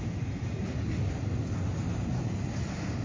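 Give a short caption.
Florida East Coast Railway double-stack intermodal freight cars rolling past at close range: a loud, steady rumble of steel wheels on the rails, with faint clicks here and there.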